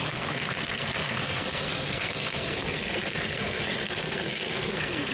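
Chicken pieces shallow-frying in oil in a frying pan: a steady sizzle with fine crackles.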